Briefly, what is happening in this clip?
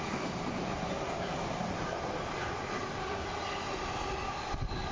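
Container train hauled by a Class 66 diesel locomotive passing at speed.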